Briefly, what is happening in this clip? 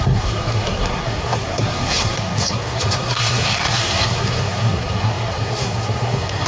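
Car driving slowly over snow and slush, heard from inside the cabin: a steady low rumble of engine and tyres, with a few scattered sharp clicks and knocks.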